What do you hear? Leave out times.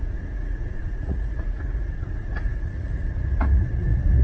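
Outdoor city street sound.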